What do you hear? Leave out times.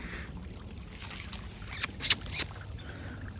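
Footsteps crunching and rustling through dry leaf litter.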